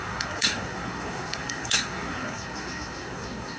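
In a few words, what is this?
grill lighter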